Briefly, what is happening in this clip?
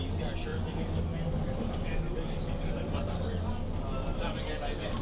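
Interior of a New Flyer D40LF transit bus underway, its Cummins ISL diesel running with a steady low rumble under road noise.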